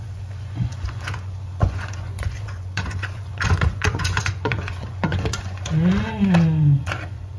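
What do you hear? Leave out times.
Irregular light clicks and taps of a cooking utensil against a pot of simmering crab noodles, over a steady low hum.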